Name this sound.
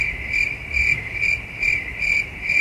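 cricket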